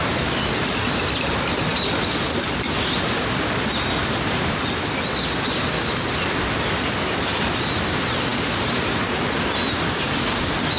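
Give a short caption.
Small birds chirping again and again over a steady outdoor hiss, with a few light clicks.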